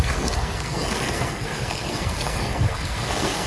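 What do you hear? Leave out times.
Wind buffeting the microphone over small waves lapping on a lake, a steady low rumble with a few faint ticks.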